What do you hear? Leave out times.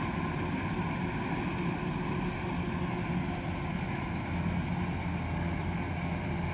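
Kubota DC-93 combine harvester's diesel engine and threshing machinery running steadily while it cuts rice, an even, unchanging drone.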